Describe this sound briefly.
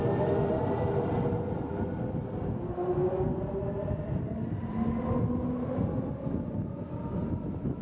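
Rhaetian Railway Bernina line electric train heard from on board as it moves off.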